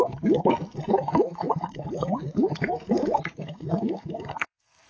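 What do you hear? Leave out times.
Steady running water of a stream or trickle, the same short recording breaking off for a moment and starting again in a loop.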